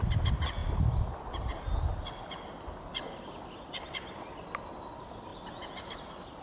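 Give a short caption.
Small birds chirping and calling.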